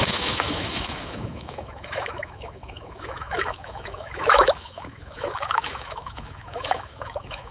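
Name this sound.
water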